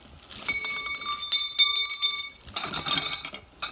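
A pile of plastic clothes hangers clattering and clinking together as gloved hands rummage through them, with a run of bright ringing clinks in the middle and a sharp click near the end.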